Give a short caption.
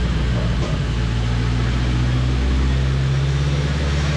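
Turbocharged K20-swapped Honda Civic EG hatchback making a full-throttle dyno pull at about 11 psi of boost.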